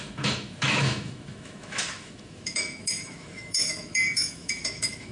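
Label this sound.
teaspoon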